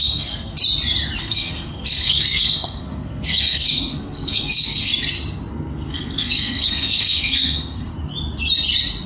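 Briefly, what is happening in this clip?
Peach-faced lovebird chirping: short, high-pitched calls repeated over and over at irregular intervals, often in quick runs of two or three.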